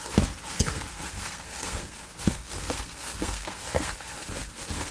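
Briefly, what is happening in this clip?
Hands in disposable plastic gloves kneading dried radish strips with chili powder in a stainless steel bowl: crinkling of the gloves and squishing of the radish.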